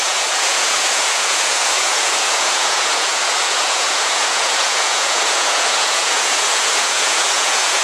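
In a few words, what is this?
ambient noise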